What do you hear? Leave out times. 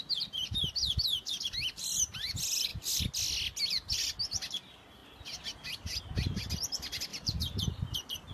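A towa towa (chestnut-bellied seed finch) singing: rapid, high, warbling whistled phrases of quick rising and falling notes, in several bouts with short pauses between.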